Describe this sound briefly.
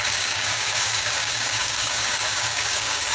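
Saltimbocca sizzling as they fry in hot oil in a nonstick pan.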